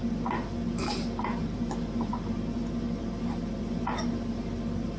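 A fork clinking against a mixing bowl a few times as the contents are stirred, four short sharp clicks spread unevenly through the stirring, over a steady low hum.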